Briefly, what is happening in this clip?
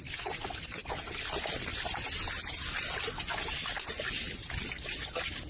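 Hands digging and slapping in wet pond mud, with repeated wet squelches and splashes in an irregular run.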